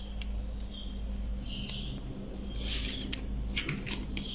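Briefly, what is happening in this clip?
Light clicks and small scrapes of a car remote key's push switch and circuit board being handled and fitted into place.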